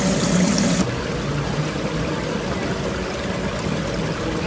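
Water splashing and trickling from a small bubbler fountain jet in a round shallow pool, a steady rush. It becomes slightly quieter from about a second in.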